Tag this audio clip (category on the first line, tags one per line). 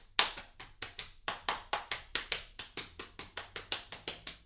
Sound effects > Human sounds and actions
individual
NT5
Applause
FR-AV2
Tascam
Applauding
AV2
Solo-crowd
clap
Rode
Applaud
clapping
XY
person
solo
indoor